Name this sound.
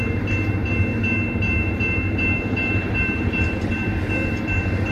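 crossing bell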